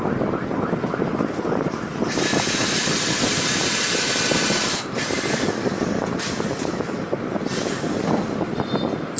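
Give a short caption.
Cordless drill-driver motor whining in two runs.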